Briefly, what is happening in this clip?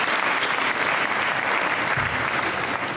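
An audience applauding.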